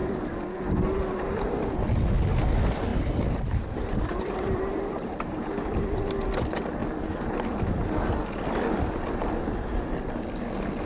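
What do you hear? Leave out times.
Wind buffeting the camera microphone while an electric mountain bike's tyres roll over a dry dirt singletrack, with the frame and parts rattling on the bumps.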